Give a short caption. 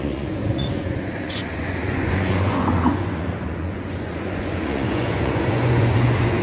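Two coupled TGV Duplex double-deck high-speed trainsets passing.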